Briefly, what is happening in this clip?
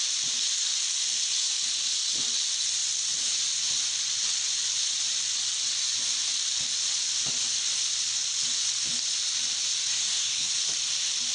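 Onion, capsicum and tomato masala sizzling steadily in oil in a frying pan, with light scattered taps and scrapes from a wooden spatula stirring it.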